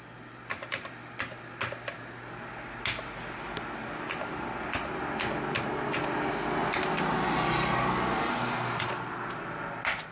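Keys being pressed one at a time on a Commodore 64 keyboard as a SAVE command is typed, separate irregular clicks, the sharpest near the end.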